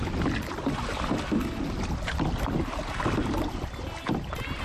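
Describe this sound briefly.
Canoe paddling: paddle strokes splashing in the water and irregular knocks against the canoe, over a low rumble of wind on the microphone.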